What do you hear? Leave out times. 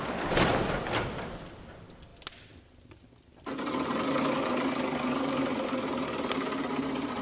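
Prize wheel of fortune spinning.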